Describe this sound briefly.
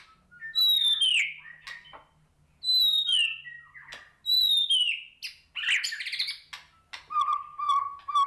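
White-rumped shama singing.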